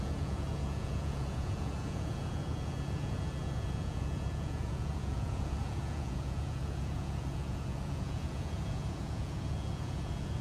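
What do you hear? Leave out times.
Helicopter in flight heard from inside the cabin: a loud, steady low drone of rotor and engine, with a few faint steady whines above it.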